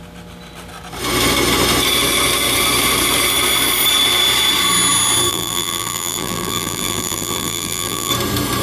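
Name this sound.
band saw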